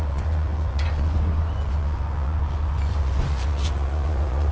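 A steady low drone of an idling engine, even in level throughout, with a few faint light ticks over it.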